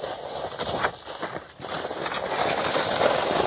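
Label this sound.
sled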